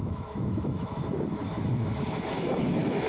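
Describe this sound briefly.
Class 750 diesel locomotive passing close by.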